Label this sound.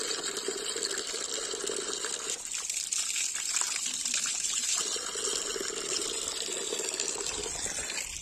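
spring water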